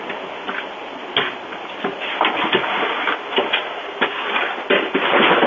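Scattered light knocks and clicks picked up by a video doorbell's small, thin-sounding microphone as a man climbs back up the porch steps and sets a cardboard parcel down, with the sharpest knock about four and a half seconds in and a short cluster just after.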